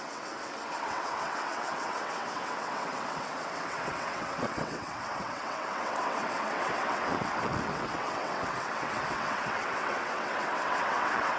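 Distant jet engine noise from a four-engine Airbus A340-600 rolling out on the runway after touchdown. It is a steady wash of sound that grows louder near the end.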